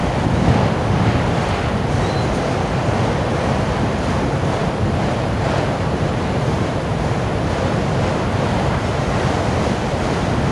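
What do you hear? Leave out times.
Autorack freight cars of a departing train rolling past: a steady rushing noise of steel wheels on the rails, with a few faint clicks now and then.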